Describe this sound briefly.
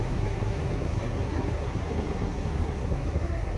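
Pirate boat's engine running with a steady low rumble.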